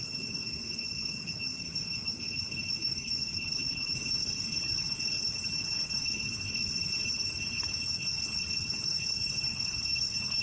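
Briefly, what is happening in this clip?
Insects droning: a steady, high-pitched, unbroken whine.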